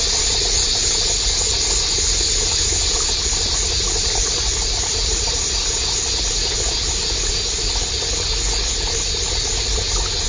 Beitou, Taipei - Morning
Natural ambient sounds of the morning in the mountains Sony PCM D50 + Soundman OKM II